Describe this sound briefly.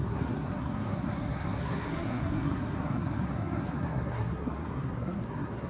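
Steady, loud drone of an airliner cabin in flight: engine and airflow noise, deep and even throughout.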